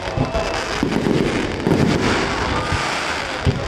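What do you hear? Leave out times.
Fireworks display: a dense, continuous crackling and popping of bursting shells, with several deeper booms among them.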